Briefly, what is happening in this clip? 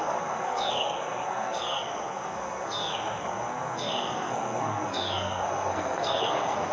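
Woodland ambience: a steady high-pitched insect drone.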